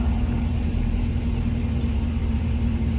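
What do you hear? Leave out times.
Truck engine idling, heard from inside the cab as a steady low rumble with an even hum.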